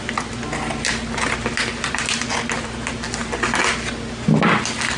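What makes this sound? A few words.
scissors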